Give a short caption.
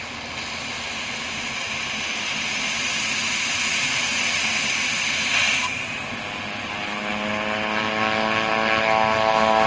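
Cessna 208B Grand Caravan's Pratt & Whitney PT6A turboprop taxiing past at low power.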